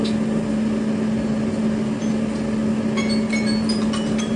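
A steady low mechanical hum with a fixed pitch, like a running kitchen appliance or fan. From about two seconds in, light high clinks and pings come in over it.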